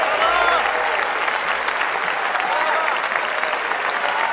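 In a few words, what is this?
audience applause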